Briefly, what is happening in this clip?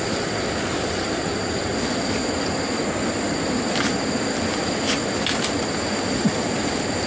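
Steady high-pitched insect chorus.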